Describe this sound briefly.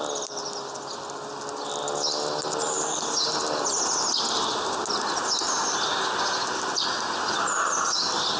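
Small birds chirping and calling in quick, high notes, with sharp clicks from a hawfinch cracking sunflower seeds in its beak.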